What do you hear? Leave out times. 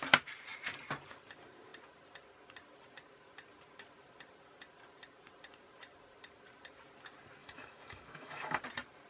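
Steady soft ticking throughout, over scattered workbench handling noises as a steel ruler and foam plate are moved about on a cutting mat.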